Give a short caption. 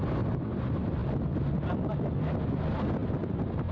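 Wind rushing over the microphone on a moving motorcycle, with the engine's low steady hum underneath.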